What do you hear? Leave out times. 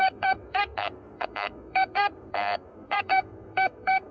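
Metal detector beeping as its coil is swept over a target: a quick run of short, higher-pitched beeps broken by a few longer, lower tones. The detectorist reads the mixed tone as something ferrous, that is, iron.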